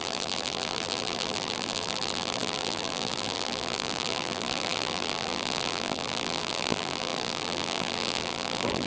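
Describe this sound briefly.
Catherine wheel firework spinning, its burning drivers giving a steady, loud hiss with a rapid flutter.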